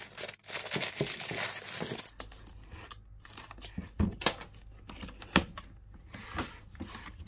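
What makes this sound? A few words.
packaging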